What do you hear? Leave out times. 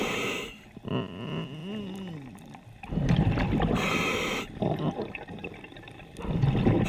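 Scuba regulator breathing underwater.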